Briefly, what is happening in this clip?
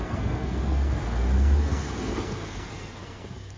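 Ford Maverick pickup driving through a deep muddy water hole: its engine runs under load while water surges and splashes around the wheels.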